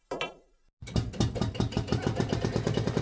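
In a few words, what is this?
tractor engine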